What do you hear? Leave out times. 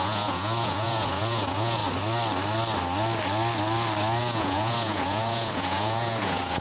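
Backpack brush cutter's small engine running at high revs while cutting grass, its pitch repeatedly rising and falling as the throttle is worked.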